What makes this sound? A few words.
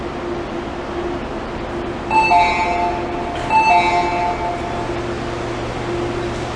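door chime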